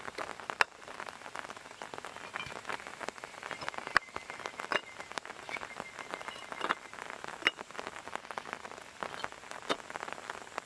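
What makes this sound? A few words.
rain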